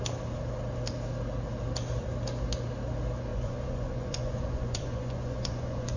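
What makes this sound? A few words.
computer mouse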